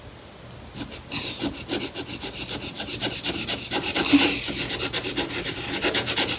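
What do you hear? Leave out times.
Felt-tip marker scribbling rapidly back and forth on paper while colouring in a picture.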